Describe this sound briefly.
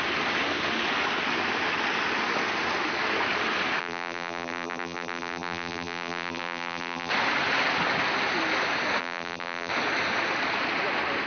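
Waterfall pouring over rocks close to the microphone: a steady rush and splash of falling water.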